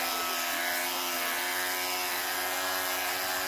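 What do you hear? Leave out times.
Electric hair clipper running with a steady buzz at an unchanging pitch.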